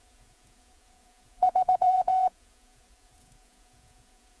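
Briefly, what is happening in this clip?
Morse code practice transmission.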